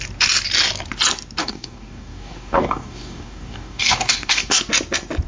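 Squirting rubber duck toy squeezed over a bath, sputtering out water and air in two bouts of quick spurts.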